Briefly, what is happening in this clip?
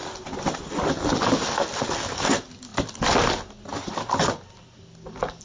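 A mailed box being opened by hand: irregular tearing and rustling of the packaging, broken by several sharp snaps or knocks.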